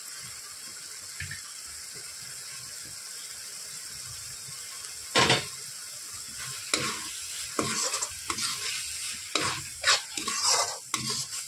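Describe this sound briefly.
Curry masala sizzling steadily in a metal kadhai.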